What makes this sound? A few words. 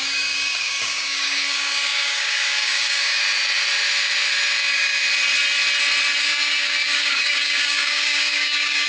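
rotary tool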